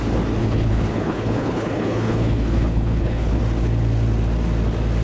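Boat engine running steadily under way: a constant low hum with an even rushing noise over it.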